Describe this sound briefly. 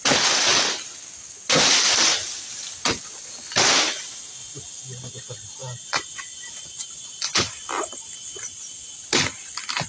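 Oil palm fruit bunches and fronds being cut by hand with a long-handled harvesting blade.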